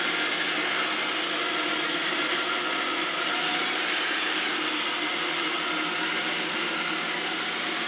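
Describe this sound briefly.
iClebo Arte robot vacuum running in spot mode: a steady whir of its suction motor and brushes on a wooden floor, with a faint steady whine.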